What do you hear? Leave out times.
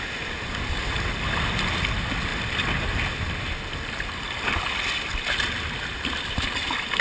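Sea water splashing and sloshing around a plastic sit-on-top kayak as it is paddled through choppy sea.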